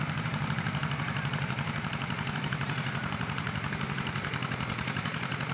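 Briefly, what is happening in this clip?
Farm tractor engine running at a steady speed while towing a sled over snow.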